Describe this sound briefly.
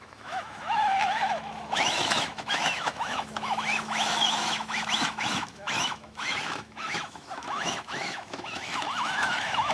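Electric motors and geared drivetrains of radio-controlled trail trucks whining, the pitch wavering up and down with the throttle.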